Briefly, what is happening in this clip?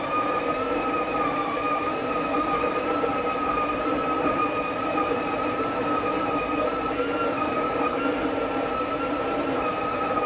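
Gevi GECGI406B-U burr coffee grinder grinding coffee beans, a steady high whine that wavers slightly.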